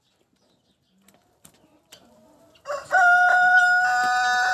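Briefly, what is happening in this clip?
Roosters crowing.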